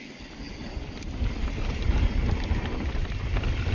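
Mountain bike rolling down a rocky, loose-stone trail: tyres rumbling and rattling over stones, with wind on the action-camera microphone. It gets louder about a second in.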